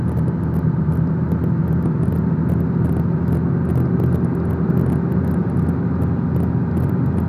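Guimbal Cabri G2 helicopter running on the ground, its four-cylinder Lycoming piston engine and turning rotor making a steady low drone with a faint even pulse. This is the pre-takeoff run-up, just before the carburettor heat check, heard inside the cabin.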